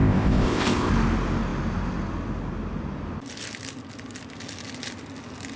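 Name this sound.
plastic bag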